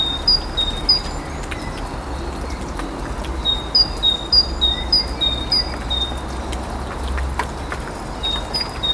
Court-St.-Étienne, Belgique - La cohue
Early on the morning, it's raining a little bit, the day is awakening slowly and birds are singing.